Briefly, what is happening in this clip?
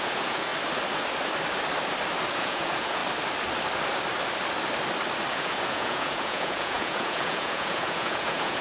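Steady, even hiss of running water, unchanging throughout, with a faint thin high tone held underneath.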